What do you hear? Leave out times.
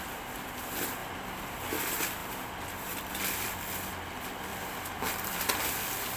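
Plastic packaging rustling and crinkling in irregular crackles as a black bubble-wrap mailer and a clear bag of wrapped candies are pulled open by hand.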